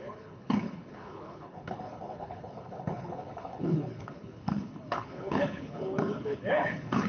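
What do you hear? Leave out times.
A volleyball being struck by hands during a rally.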